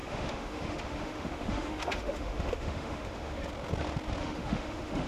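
Steady low rumbling noise with a hiss above it, with a few faint light taps as a metal hard line is fed along the car's underside.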